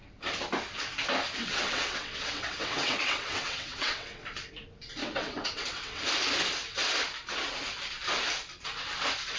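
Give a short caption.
Groceries being unpacked and put away: packaging and shopping bags rustling, with items knocking and clattering as they are set down.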